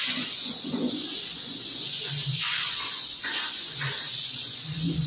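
Blackboard duster rubbing chalk off a blackboard in repeated uneven wiping strokes.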